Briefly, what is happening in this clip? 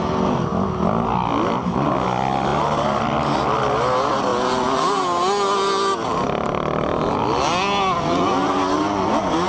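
Dirt bike engine heard from the rider's own bike, revving hard.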